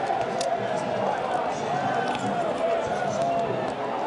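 Several indistinct voices talking and calling out at once over a steady crowd background, with no single clear speaker.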